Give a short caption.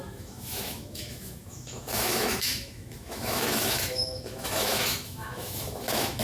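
Cardboard box being cut open with a utility knife.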